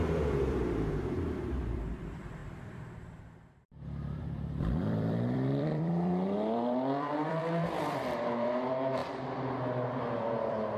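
BMW M4 F82's twin-turbo straight-six exhaust: the revs fall away and fade after a blip for about four seconds, then after a sudden cut the car pulls away hard, the pitch climbing steeply, dropping at an upshift about seven and a half seconds in and climbing again before easing off near the end.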